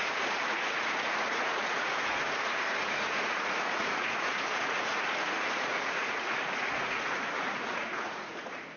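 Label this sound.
applause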